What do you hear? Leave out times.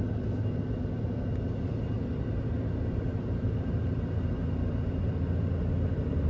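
Pickup truck cab noise while driving at highway speed.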